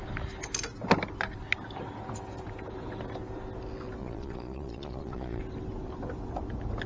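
Steady low rumble of wind and water around a small fishing boat, with a faint steady hum. A few small sharp clicks and ticks come from fishing forceps and hands working a hook out of a crappie's mouth. The sharpest click is about a second in.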